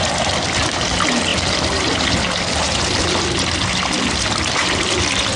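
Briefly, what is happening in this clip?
Steady water-like trickle with scattered small splashes and bill clicks from Muscovy ducks dabbling and drinking in a shallow muddy puddle.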